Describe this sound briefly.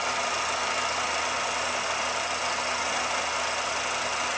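Steady machine noise: an even whirr with a few constant tones over it.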